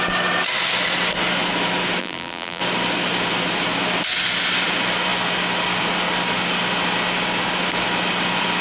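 Clausing Colchester 15-inch lathe running with a steady hum while its chuck is braked to a stop with the foot brake, which disengages the clutch. There is a sharp clack about half a second in and another about halfway through.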